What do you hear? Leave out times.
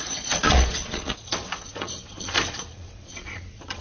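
A door being shut and locked by hand: a metal lever handle and latch clicking and rattling, keys jangling in the lock.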